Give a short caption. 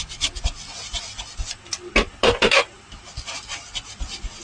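Black marker scribbled quickly back and forth on paper through a plastic stencil, a rapid run of scratchy strokes.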